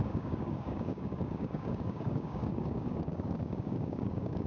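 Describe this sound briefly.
Wind buffeting the microphone of a camera on a moving car, a steady rumble with the car's driving noise underneath.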